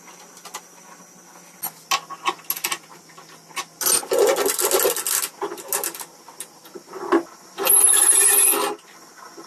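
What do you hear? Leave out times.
Metal tools and parts clinking and being handled at a benchtop milling machine, with a few short, louder bursts of handling noise.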